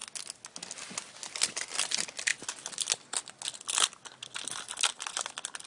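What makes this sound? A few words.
foil wrapper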